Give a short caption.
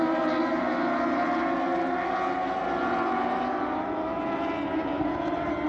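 A pack of dwarf race cars running their motorcycle engines hard around a dirt oval. Several engines overlap, their pitches rising and falling as the cars lift for the turns and accelerate down the straights.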